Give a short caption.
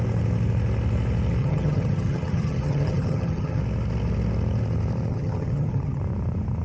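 The Wright R-2600 twin-row radial engines of a B-25 Mitchell bomber running on the ground.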